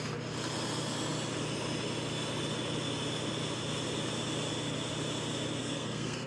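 Long draw on a Fireluke Mesh sub-ohm vape tank firing at 50 watts: a steady hiss of air pulled through the tank and heated mesh coil for about six seconds, ending with one sharp click near the end.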